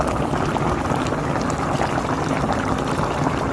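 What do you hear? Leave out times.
Pot of green beans, potatoes and ham hock boiling in broth: a steady bubbling with many small pops.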